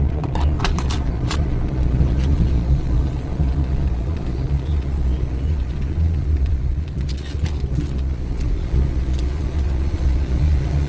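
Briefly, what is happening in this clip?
Inside a moving car: steady low rumble of the engine and tyres on the road.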